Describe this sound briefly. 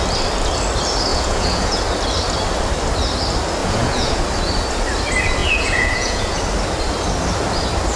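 Forest birdsong: several small wild birds singing and calling in short chirps and brief phrases, scattered and overlapping, over a steady low rumble.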